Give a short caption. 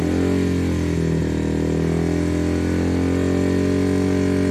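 Honda CBR150R's single-cylinder four-stroke engine revved through a WRX GP-series full-system aftermarket exhaust with a round silencer, sounding very bassy. Throttle blips rise and fall in pitch.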